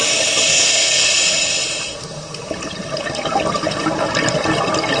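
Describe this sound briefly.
Scuba diver breathing through a regulator underwater.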